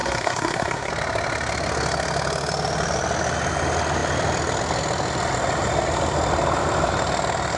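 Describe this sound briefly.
A rake of coaches rushing past with steady wheel-on-rail clatter.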